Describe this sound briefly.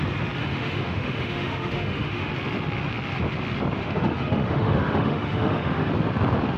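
Wind buffeting the microphone and road noise from riding alongside racing horse-drawn tangas, with men shouting throughout.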